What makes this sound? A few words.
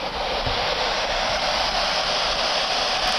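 radio static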